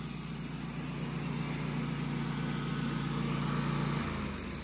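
Wood-Mizer LT15 Wide sawmill's air-cooled gas engine running steadily at high revs. About four seconds in it drops to a lower idle as the throttle is pulled back.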